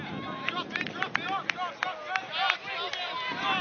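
Voices calling and shouting across an outdoor soccer field during play, too distant to make out words, with several sharp knocks scattered through; one of the sharpest comes about three seconds in.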